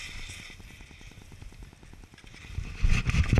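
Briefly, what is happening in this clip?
Skis scraping and hissing over snow on a run down through trees, with wind rumbling on the body-worn camera's microphone.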